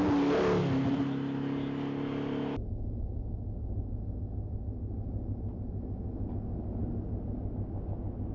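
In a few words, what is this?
car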